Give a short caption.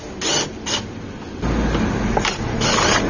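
Many short clicks and rattles of screws and plastic body panels being worked off the underside of a Yamaha NMAX scooter with a cordless drill-driver, with some scraping.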